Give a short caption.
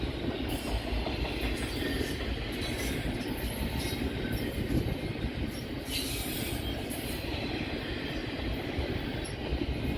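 Double-stack intermodal container train rolling past.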